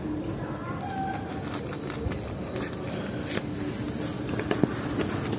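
Cat chewing dry kibble: faint, scattered crunches and clicks, a few sharper ones in the second half.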